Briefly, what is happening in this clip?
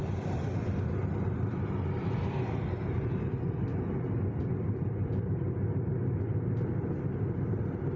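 Steady, loud rumble of road and wind noise inside a car moving at highway speed.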